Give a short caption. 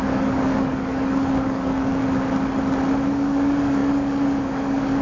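Off-road vehicle's engine pulling along a rough dirt track, its pitch stepping up and down with the throttle over a steady low rumble.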